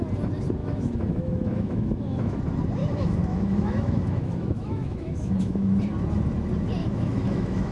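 Steady low rumble of a city bus's engine and running gear, heard from inside the passenger cabin, with faint voices over it.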